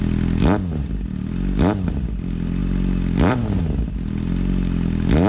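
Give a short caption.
Kawasaki Z750's inline-four engine through a Leo Vince SBK slip-on exhaust, idling steadily.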